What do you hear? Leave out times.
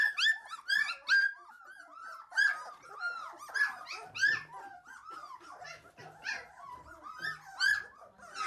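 A litter of 18-day-old puppies whining and yelping: many short, high-pitched squeals overlapping and repeating throughout.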